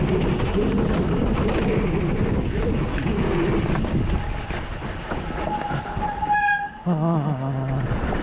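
Hardtail mountain bike riding fast down a dirt trail: tyres rumbling over the ground, with chain and frame rattle and wind on the microphone. A brief high squeal comes about five and a half seconds in, followed by a short wavering tone.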